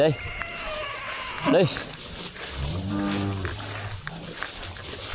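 A cow mooing: one long, low call that begins about two and a half seconds in and lasts more than two seconds.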